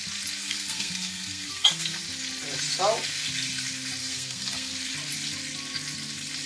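Half shoulder of lamb searing in oil in a frying pan, a steady sizzle. A sharp knock sounds about one and a half seconds in.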